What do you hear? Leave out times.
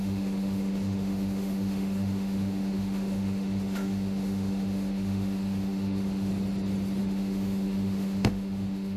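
Steady electrical hum of a running household appliance.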